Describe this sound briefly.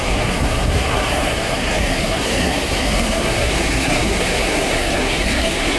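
Indian Railways WAP-4 electric locomotive running light past the platform.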